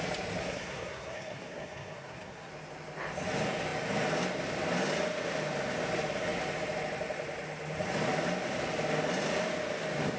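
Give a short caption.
The PAZ-32053 bus's carburetted petrol V8 engine running.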